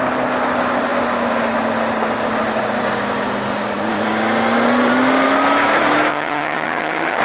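Honda Hornet 600's inline-four engine running at a steady cruise, then rising in pitch and getting louder as it accelerates about halfway in, with wind rushing past.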